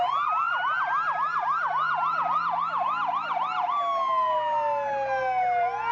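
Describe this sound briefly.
Several fire truck sirens sounding at once.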